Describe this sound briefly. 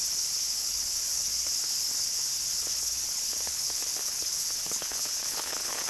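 A steady, high-pitched chorus of insects, over a softer patter of rain and footsteps.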